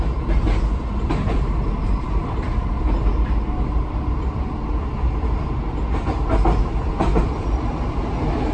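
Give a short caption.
Inside an MF77 metro car pulling away and running: a heavy steady rumble of wheels on rail.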